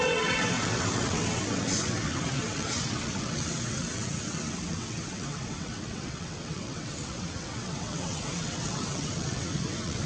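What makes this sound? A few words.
traffic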